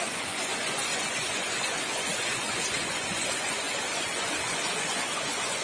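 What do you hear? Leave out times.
Shallow river rapids: water rushing and splashing over boulders close to the microphone, a steady even rush.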